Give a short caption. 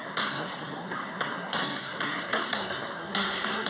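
Chalk writing on a blackboard: a string of short, irregular taps and scratchy strokes as letters and an arrow are drawn.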